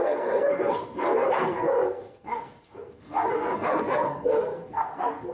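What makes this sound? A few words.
dog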